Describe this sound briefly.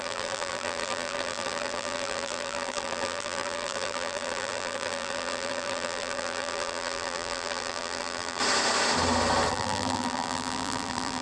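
Milling machine end mill cutting a pocket in a small metal part: a steady machine tone with light ticks of cutting.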